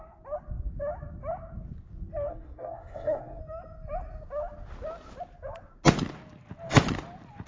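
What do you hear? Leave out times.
Hunting dogs baying on a rabbit's trail, several cries in a row.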